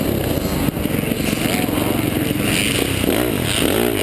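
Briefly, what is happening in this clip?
Yamaha YZ450F's single-cylinder four-stroke engine under racing throttle, revving up and down as the rider accelerates and backs off through the turns and straights.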